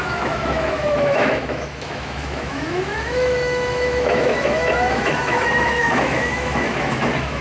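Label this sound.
squeal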